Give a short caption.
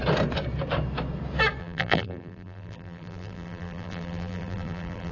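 Case IH Puma 165 tractor engine running.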